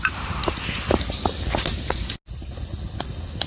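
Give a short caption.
A wooden spoon stirring coffee in a carved wooden kuksa cup, knocking now and then against the cup's wooden sides in sharp single clicks.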